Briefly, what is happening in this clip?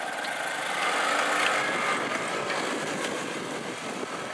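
Road traffic driving over a railway level crossing: cars and a van passing.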